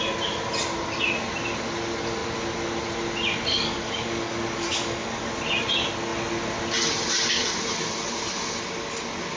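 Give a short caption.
Evaporative air cooler running with a steady fan hum.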